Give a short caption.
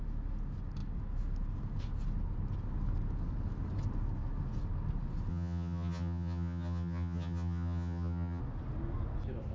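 Wide-tip refillable paint marker scraping and squeaking across wall and glass in a series of short tagging strokes.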